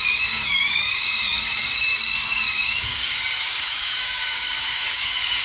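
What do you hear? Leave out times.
Electric spin scrubber's motor running with its glass-cleaning pad spinning against window glass.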